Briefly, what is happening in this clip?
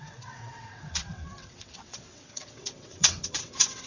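Light clicks and knocks of plastic parts being handled as an LED ceiling light's driver housing and circuit board are turned over and set down.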